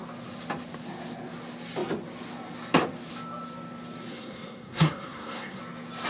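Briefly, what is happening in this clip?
Snow being scraped and cleared off a deck with a hand tool.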